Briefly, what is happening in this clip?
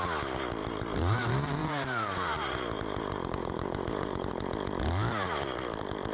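Chainsaw revving up and dropping back several times.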